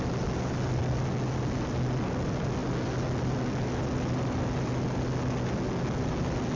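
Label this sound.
RC airplane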